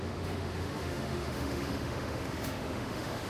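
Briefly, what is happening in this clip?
A steady low rumble with a hiss over it, growing slightly louder.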